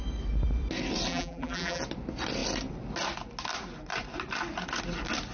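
Knife cutting down through the crackling skin of a roasted pork shoulder (lechon), giving a run of irregular sharp crunches and cracks that start about a second in; the crunch is the sign of well-crisped skin.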